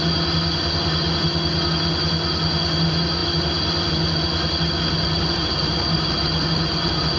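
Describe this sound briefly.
Harrison lathe running with a cutting tool turning and facing a cast steam-locomotive cylinder cover: a steady machining whine with several held high squealing tones over a low hum.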